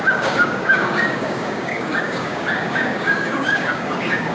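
Dogs whining and yipping in many short, high squeaks over the background murmur of a crowded hall.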